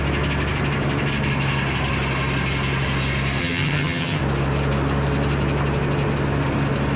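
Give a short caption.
Engine-driven Frick sawmill running with a steady engine drone, its circular blade cutting through a pine log.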